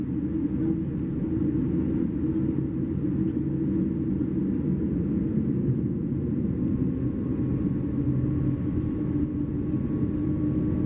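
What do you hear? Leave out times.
Boeing 787-8 jet engines heard from inside the cabin, running with a steady whine.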